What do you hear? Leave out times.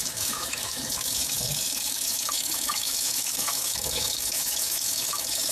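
Kitchen tap running steadily into a stainless steel sink.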